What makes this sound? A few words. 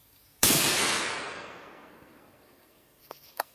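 rifle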